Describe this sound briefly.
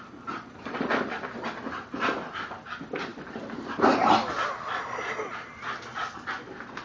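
A bulldog puppy panting in quick, irregular breaths as it runs about.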